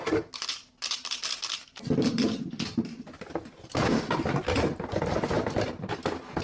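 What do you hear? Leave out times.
Cardboard box and plastic Mini Brands capsule balls being handled: irregular knocks, rattles and scrapes.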